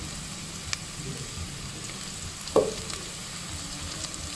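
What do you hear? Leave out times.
Chopped onion frying faintly in oil in a granite-coated pot, with two sharp knocks.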